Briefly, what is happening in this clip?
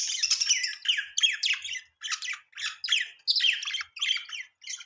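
Budgerigars chattering and warbling: a fast, dense run of squawks, chirps and twittering that stops briefly a few times.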